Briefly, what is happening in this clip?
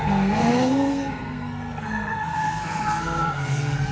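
Drift cars on track, engines revving up and down in repeated swells as the drivers work the throttle, with tires skidding and screeching during the loudest passes.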